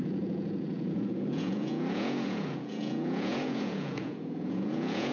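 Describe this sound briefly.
Toyota 1UZ-FE 4.0-litre V8 firing up on its new Link plug-and-play ECU and loom, catching right away.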